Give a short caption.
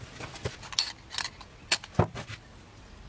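Cleaver blade chopping into a spiky durian husk on a wooden board, a long run of sharp knocks and cracks.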